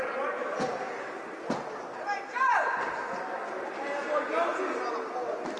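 Ice rink ambience: distant, echoing voices from the arena, with a louder falling call about two and a half seconds in and a couple of sharp knocks.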